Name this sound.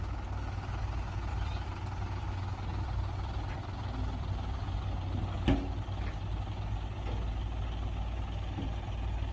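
heavy machinery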